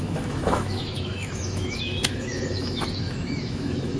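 Wild birds singing: a run of short whistled chirps and sliding notes starting about a second in, over a steady low background hum, with one sharp click a little after two seconds.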